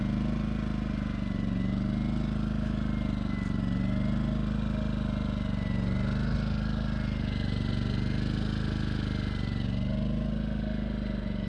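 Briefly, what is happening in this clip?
Firman W01785 inverter generator engine running.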